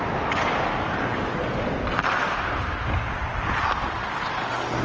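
Ice skate blades scraping across rink ice, with a steady rush of wind over a body-worn camera's microphone as its wearer skates. A few faint sharp clicks.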